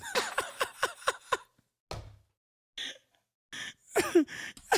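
A man laughing in quick 'ha' pulses, then drawing a couple of gasping breaths, then laughing again near the end.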